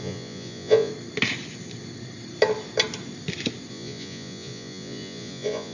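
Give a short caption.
A scattering of light knocks and clacks of kitchen items, about nine in all, over a faint steady sizzle of onions sautéing in oil in a pan.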